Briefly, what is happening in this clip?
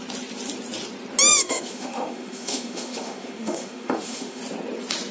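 Stone pestle crushing shallots and garlic in a flat stone mortar (ulekan and cobek).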